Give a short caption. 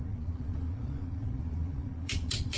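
Small hand tools and a GFCI outlet being handled while the bare copper ground wire is fastened to its green ground screw.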